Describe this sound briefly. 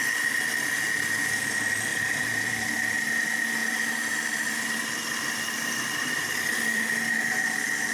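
Homemade lathe milling attachment running, its motor-driven end mill cutting into a metal bar held in the lathe chuck: a steady high whine over even machine noise.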